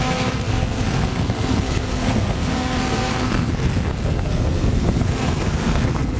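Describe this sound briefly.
Wind buffeting the microphone of an FPV drone's onboard camera, over the steady hum of the drone's electric motors.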